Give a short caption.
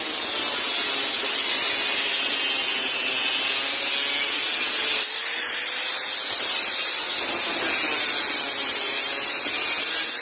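Angle grinder with a thin cut-off disc cutting through a steel machete blade, running continuously with a harsh high hiss. The motor's whine dips and recovers several times as the disc bites into the steel.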